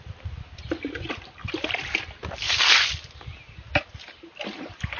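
Water scooped from a bucket with a plastic jug and poured by hand onto seedlings: sloshing and trickling, with a louder pour about two and a half seconds in.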